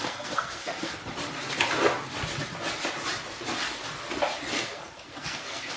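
A litter of yellow Labrador puppies eating the last of their food from bowls and moving about on a wooden floor: scattered small clicks and scrapes, coming unevenly.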